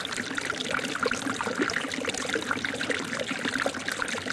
River Flow Loop
ambient, babbling, bubbling, flowing, meditative, relaxation, relaxing, river, splash, stream, trickle, trickling